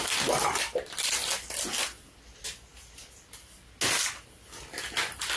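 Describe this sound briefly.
Ration packaging rustling and crinkling as it is handled, with scattered light clicks and knocks.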